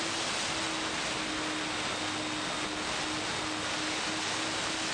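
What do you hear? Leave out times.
RC plane's motor and propeller in flight, heard from the plane's onboard camera: a steady drone whose pitch shifts a little up and down with throttle, under heavy wind rush from the airflow.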